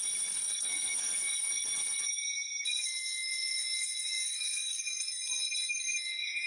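Altar bells rung at the epiclesis of the Eucharistic prayer, marking the calling down of the Spirit on the bread and wine. A set of small high-pitched bells is shaken for about three seconds, then rung a second time after a brief pause and left to ring out, fading near the end.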